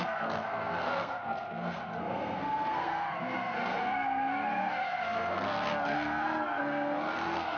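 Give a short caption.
BMW drift cars doing donuts: engines revving up and down again and again over continuous tyre squeal.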